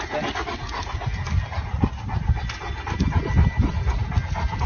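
St. Bernard panting as it walks on a leash.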